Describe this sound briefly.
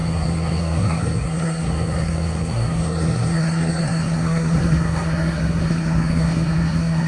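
An engine running at a constant speed: a steady, unchanging hum with a strong low tone.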